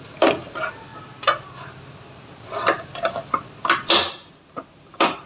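Irregular plastic clicks and knocks, about a dozen, as the door (lid) switch of an Electrolux top-loading washing machine is handled and pressed into its seat in the machine's plastic top frame. The loudest knock comes about three and a half seconds in.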